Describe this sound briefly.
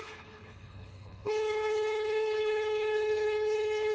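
Steam locomotive whistle of Norfolk & Western 4-8-0 No. 475 blowing a long blast, a short toot.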